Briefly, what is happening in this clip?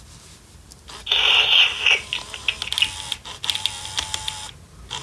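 A Hasbro Furby Baby toy's internal motor and gears running.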